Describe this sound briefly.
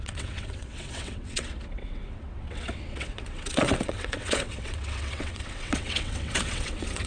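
A plastic bag crinkling and rustling as strands of magnetic hematite beads are handled and packed in it.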